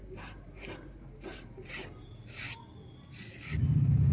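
Wet soaked rice being ground on a stone slab with a hand-held grinding stone: the stone rasps across the slab in repeated strokes, a little under two a second. Near the end a loud low rumble takes over.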